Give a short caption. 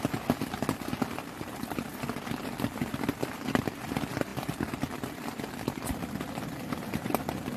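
Heavy rain pattering steadily on a tent fly, a dense crackle of drops.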